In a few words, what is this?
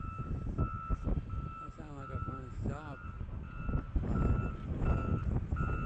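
reversing alarm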